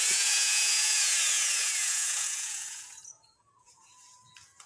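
Small portable chainsaw cutting through a branch, its motor whine rising and then sliding down in pitch, before the saw stops and the sound dies away about two and a half seconds in.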